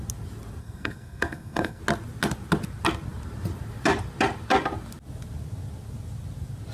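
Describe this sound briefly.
Knocking on a hard surface.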